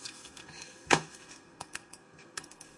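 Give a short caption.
Small plastic clicks and taps from a Logitech M215 wireless mouse being handled and tried out, scattered and irregular.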